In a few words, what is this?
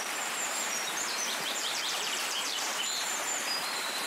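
stream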